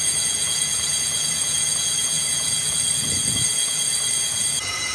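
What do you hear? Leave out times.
Metal lathe running and taking a cut on a cast-iron brake disc, with a steady high-pitched squeal of several tones over a low rumble.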